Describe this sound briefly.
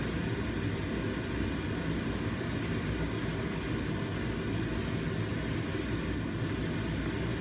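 Steady low mechanical hum and rumble that does not change.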